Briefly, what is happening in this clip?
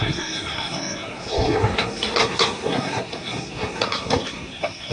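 Night insects chirping steadily, with a few sharp clicks and knocks of utensils being handled.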